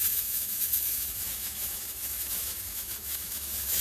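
Thin plastic bag crinkling and rustling in quick, irregular crackles as it is handled, over a low steady hum.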